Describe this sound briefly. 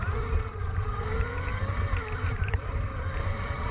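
Electric dirt bike's motor whining while riding, its pitch rising and falling with speed, over heavy wind rumble on the microphone.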